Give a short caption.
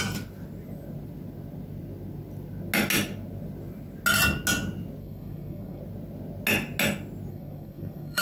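Long metal spoon clinking against a stainless steel pot and a metal baking tray while scooping out meat sauce and spreading it over pasta.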